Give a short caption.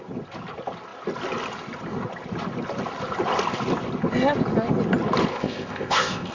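Sea water sloshing and slapping against a small boat's hull, with wind on the microphone.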